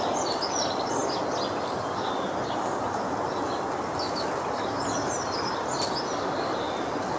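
Small songbirds twittering in short, high chirps that come in several clusters, over a steady low background hiss.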